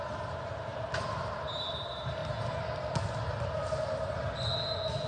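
Two sharp smacks of a volleyball being hit in a gym hall, about two seconds apart, over a steady hum. Two brief high-pitched tones sound in between.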